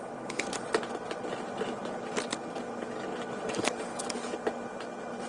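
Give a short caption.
Chaotic trading cards handled one after another, flicked, slid and set down.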